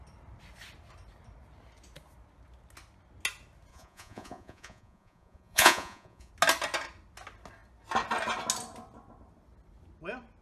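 Steel hammer striking a punch inside the wheel-bearing bore of a Toyota Tundra steering knuckle: light scattered taps and scrapes at first, then sharp metallic strikes about five and a half and six and a half seconds in and a quick flurry of strikes near the end.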